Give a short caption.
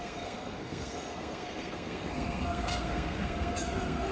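A train approaching: its rumble grows steadily louder under a steady whine.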